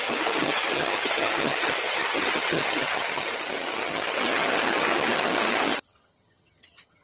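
Heavy rain pouring down, with water streaming and splashing off a plastic sheet roof. It cuts off suddenly about six seconds in, leaving only faint ticks.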